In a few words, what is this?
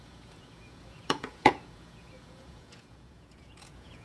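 food handling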